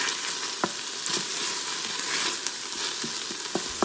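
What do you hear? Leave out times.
Sliced onions sizzling in hot oil in a stainless steel pot, stirred with a wooden spatula that scrapes and knocks against the pot now and then.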